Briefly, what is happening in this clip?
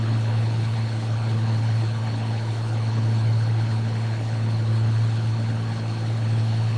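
Cessna 310's twin piston engines and propellers droning steadily in cruise descent, heard inside the cockpit.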